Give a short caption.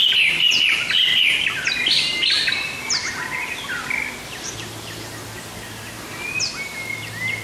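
A dawn chorus of several wild birds singing and calling together, with many short chirps and whistles overlapping.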